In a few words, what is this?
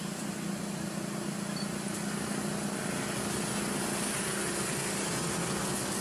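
ambient noise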